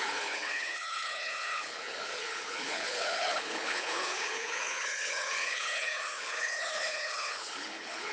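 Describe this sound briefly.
Several 1/8-scale nitro RC racing cars' small glow engines running at high revs together. Their high-pitched whines overlap and rise and fall in pitch as the cars accelerate and slow for corners.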